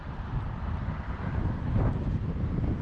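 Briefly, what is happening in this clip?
Wind buffeting the microphone of a camera moving along a street: a steady low rumble that swells and eases, with road traffic sounds mixed in.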